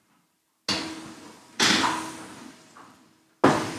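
Three short knocks about a second apart, each starting sharply and trailing off with a fading echo, with near silence before the first.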